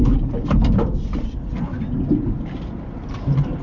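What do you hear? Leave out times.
Scattered knocks, thumps and clatter of fishing gear being handled in a small boat.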